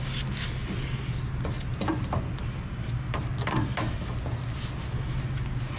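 A steady low hum of background machinery, with a few light clicks and scrapes as the vacuum oven's valve knobs are turned closed by hand.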